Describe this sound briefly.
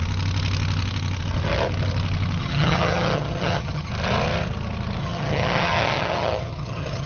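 Formula Offroad buggy's engine running steadily at low revs.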